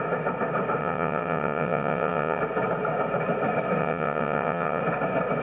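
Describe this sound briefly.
Steady mechanical running drone of a motor vehicle, even and unchanging, with a fast flutter in its loudness.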